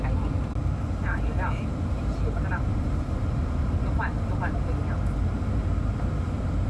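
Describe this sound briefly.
Steady low rumble of a bus's engine and tyres heard from inside the cabin as it drives, with faint voices of people talking in the background.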